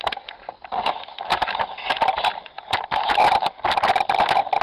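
Loud, dense crackling and rustling close to the microphone, starting about half a second in: handling noise from the handheld camera rubbing and shifting.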